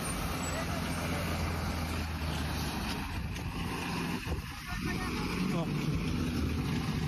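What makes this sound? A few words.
truck engine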